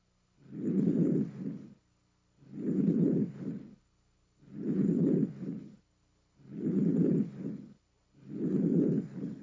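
Normal vesicular breath sounds heard on auscultation of the chest: five breaths, about one every two seconds. Each is a soft, low-pitched rustle through inspiration that fades away early in expiration, with a quiet gap before the next breath.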